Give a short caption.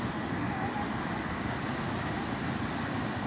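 Fast-flowing brown floodwater of a swollen river rushing past the bank, a steady low rumble.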